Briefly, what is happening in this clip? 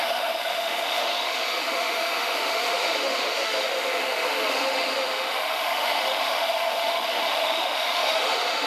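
RC model Volvo L250G wheel loader running: a steady mechanical whir with a rattle, its pitch rising and falling a few times as the machine drives and works its lift arm.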